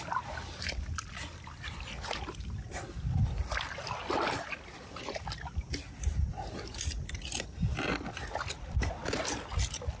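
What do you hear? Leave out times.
Water splashing and sloshing in the shallows.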